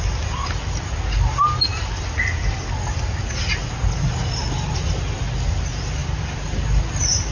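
Birds chirping, a scattering of short, faint high calls over a steady low rumble.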